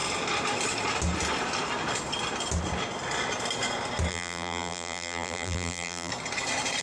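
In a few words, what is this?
sledgehammer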